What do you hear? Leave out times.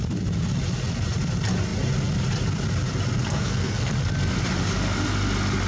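Diesel engines of heavy construction machinery, an excavator and a dump truck, running in a steady low drone, with a few brief knocks.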